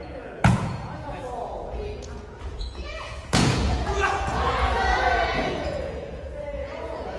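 A volleyball being struck during a rally in a reverberant gym: a sharp hit just after the start, a louder one at just over a second, and another about three seconds in as the ball is spiked at the net. Players shout and call out, mostly after the spike.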